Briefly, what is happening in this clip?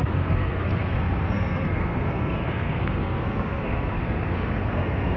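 Steady outdoor city background noise: an even low hum and rumble with no distinct events.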